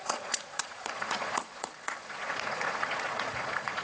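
One person's hands clapping close to the microphone, about nine sharp claps over two seconds, with fainter applause from a crowd joining in and then fading away.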